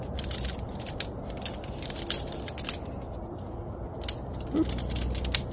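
Shock-corded aluminium tent pole sections being unfolded and handled, clicking and rattling together in a string of light, irregular metallic clicks.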